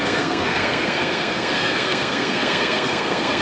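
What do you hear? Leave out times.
A freight train rolling past at close range.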